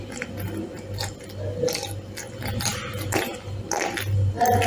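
Small wire whisk stirring wheat flour in a glass bowl: faint, irregular scraping and crunching strokes as the batter is mixed.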